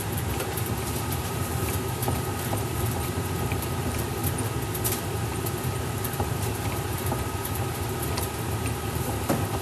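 Bat-rolling machine's rollers turning and pressing a DeMarini bat barrel during a hand-cranked heat roll, breaking in the bat: a steady low rumble with light scratchy patter and scattered small ticks.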